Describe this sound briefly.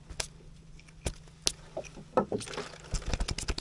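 Handling noises in a small wooden boat as a caught fish is held: scattered light knocks, clicks and rustles, over a faint steady low hum.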